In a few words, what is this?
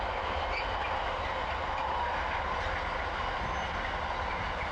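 freight train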